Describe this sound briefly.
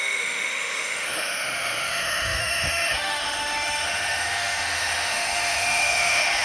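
Electric rotary polisher with a foam waffle pad buffing boat gel coat with Meguiar's polish: a steady motor whine whose pitch shifts in steps several times as the speed is changed.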